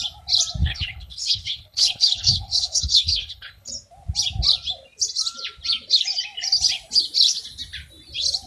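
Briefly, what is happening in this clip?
Birds chirping: a dense run of quick, high chirps from small birds.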